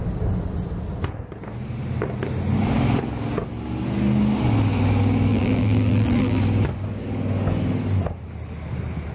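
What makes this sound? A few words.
cricket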